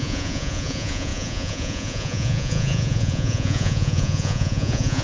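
A small engine, such as a motorcycle's, idling with a low, evenly pulsing rumble that grows louder about two seconds in, with a few faint ticks near the end.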